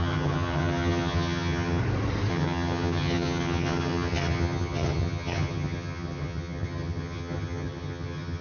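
Road traffic: a vehicle engine's low rumble that slowly fades, with a few faint clicks in the middle.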